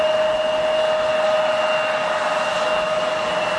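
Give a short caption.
Embraer E175's twin General Electric CF34-8E turbofans whining at idle as the airliner taxis.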